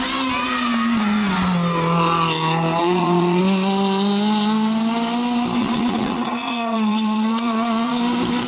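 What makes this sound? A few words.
rally car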